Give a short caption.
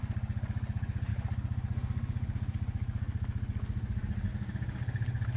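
ATV engine running steadily at walking pace, a continuous low rumble.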